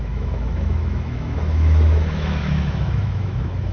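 A motor vehicle passing by: a low engine rumble that builds to a peak about two seconds in, then fades.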